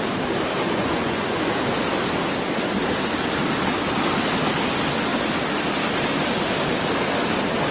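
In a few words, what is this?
stream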